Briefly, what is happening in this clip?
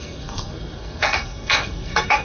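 A steady high-pitched insect drone from the rainforest, with clusters of sharp clinks of metal spoons on plates.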